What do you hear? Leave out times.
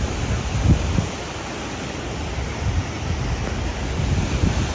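Steady rushing of a large waterfall and the river below it.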